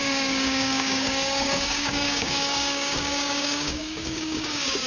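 A motor running steadily with an even hum, its pitch dipping slightly about four seconds in, typical of machinery working on a concrete slab pour.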